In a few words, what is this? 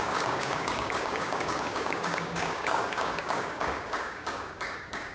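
applause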